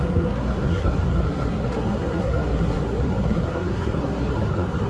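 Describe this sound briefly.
Steady low rumble of background noise with a faint constant hum through it, unchanging throughout, with no distinct events.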